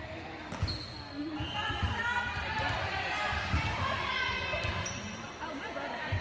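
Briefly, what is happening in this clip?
Volleyball rally on an indoor court: repeated sharp smacks of the ball being served, passed and hit, with players calling out and shouting to each other between contacts.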